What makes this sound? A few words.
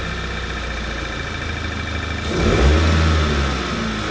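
car engine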